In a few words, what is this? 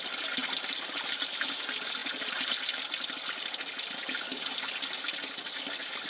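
running water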